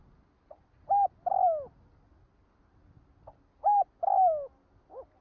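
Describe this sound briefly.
Spotted dove cooing.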